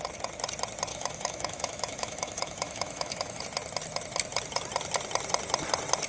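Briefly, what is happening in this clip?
Homemade wood-fired Stirling engine running slowly and steadily.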